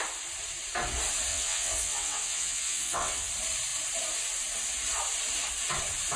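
Shrimp, squash and kale stir-fry sizzling steadily in a skillet as it is stirred, with a handful of short knocks and scrapes of the stirring utensil against the pan.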